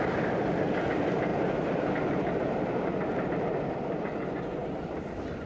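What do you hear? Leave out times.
LNER A4 Pacific steam locomotive Mallard running past at speed with a train of coaches: a steady noise of exhaust and running gear.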